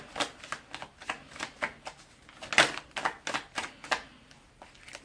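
Tarot cards being shuffled and handled: a run of quick, irregular card slaps and clicks, loudest a little under three seconds in, thinning out near the end.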